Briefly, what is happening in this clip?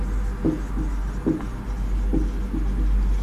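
Marker pen writing on a board: quiet, irregular short strokes and taps as words are written, over a steady low hum.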